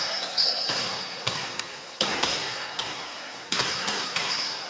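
Several basketballs being bounced on a hardwood court, the thuds coming unevenly and echoing around a large hall, with a few short high sneaker squeaks on the floor near the start and near the end.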